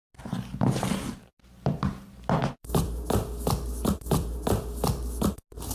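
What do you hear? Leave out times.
Foley footstep recordings played one after another.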